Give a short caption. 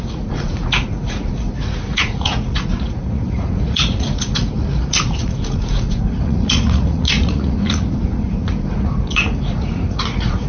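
A person chewing mouthfuls of spicy raw shrimp salad with fresh herbs, with irregular wet smacks and crisp clicks of the mouth as he eats.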